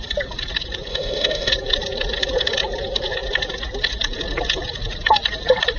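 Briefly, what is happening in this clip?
Underwater ambience picked up by an action camera in its waterproof housing: a dense crackle of small sharp clicks.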